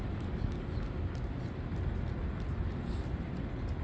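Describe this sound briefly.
Outdoor city ambience: a steady low rumble of road traffic, with footsteps on paving and faint voices of passers-by.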